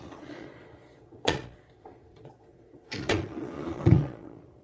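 Plywood pull-out drawer on drawer slides, loaded with pots, being slid by hand. There is a sharp knock about one and a half seconds in, then a sliding rumble from about three seconds in that ends in a heavier thump as the drawer runs home.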